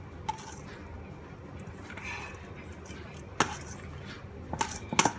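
Stainless steel bowl clinking against a glass bowl as soaked basmati rice is tipped and scraped out of it: a sharp clink about three and a half seconds in and a quick cluster of clinks near the end.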